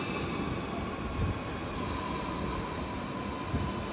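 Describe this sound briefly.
Renfe Cercanías Civia electric multiple unit pulling into the platform at low speed. It makes a steady low rumble with a few knocks from the wheels, over a high whine of several held tones.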